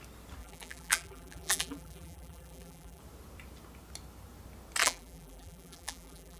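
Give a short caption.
Metal spoon clicking and scraping against a thin plastic cup while scooping out jelly: a few sharp clicks with fainter ticks between.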